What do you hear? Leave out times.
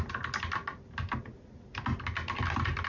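Typing on a Wombat Coleus mechanical keyboard.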